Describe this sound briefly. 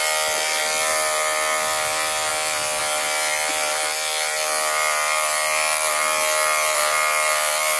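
Electric dog grooming clipper running steadily, fitted with a #40 blade under a 1/8-inch (#5) comb, as it trims the belly and sanitary area of a terrier mix's coat. The motor hum and blade whine stay even throughout.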